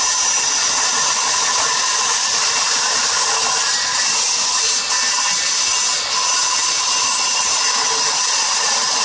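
Handheld electric circular saw cutting through the aluminium blade of a fishing-boat propeller: a steady, loud, high-pitched metal-cutting screech, with two brief dips in the middle.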